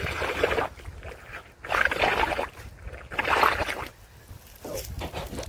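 A child blowing into the neck of a big water-filled rubber balloon held overhead: three long, breathy puffs of about a second each, with short pauses between them.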